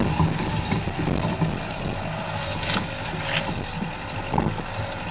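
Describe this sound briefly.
Skoda Octavia TDI diesel driving slowly over a rough forest dirt track, heard from outside the car beside the front wheel: a steady low engine and tyre rumble with scattered short knocks as the wheel and suspension take bumps.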